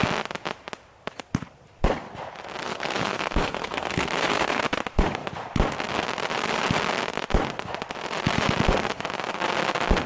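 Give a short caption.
Thunderbore firework firing a volley of shots: a string of sharp bangs, irregularly spaced, over the dense crackle of the stars bursting.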